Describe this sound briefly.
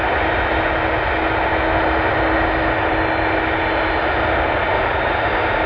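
Boeing 767-300 airliner's twin jet engines running steadily at low taxi thrust.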